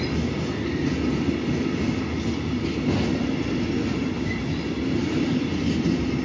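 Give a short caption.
Freight train of tank wagons rolling steadily past, its wheels giving a continuous rumble on the rails.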